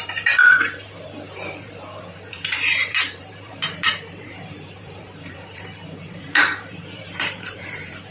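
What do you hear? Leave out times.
Metal spoon clinking and scraping against stainless steel bowls while butter, garlic and chilli flakes are scooped out and mixed together. The clinks come irregularly.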